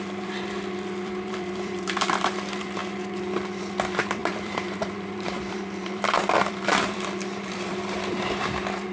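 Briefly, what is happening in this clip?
Bubble-wrap and plastic packaging crinkling and crackling in short bursts, with a few clicks and knocks, as a DVD box set is handled and unwrapped.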